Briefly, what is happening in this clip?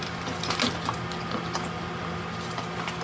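Gloved hands handling a UPS's battery cables and sheet-metal battery bracket: a few sharp clicks and knocks.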